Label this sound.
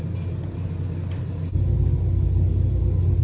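hum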